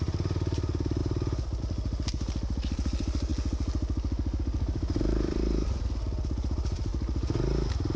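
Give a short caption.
Off-road dirt bike engine running under load on a rough trail, its revs rising and falling continually with the throttle. A few short knocks come from the bike over rough ground.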